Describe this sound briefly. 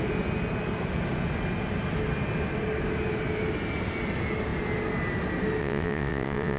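Jet airliner engines running, a steady rush with a high turbine whine that slowly falls in pitch.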